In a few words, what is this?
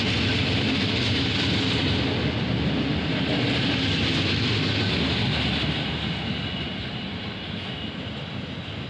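train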